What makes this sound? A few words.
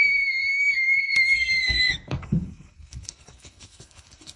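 scream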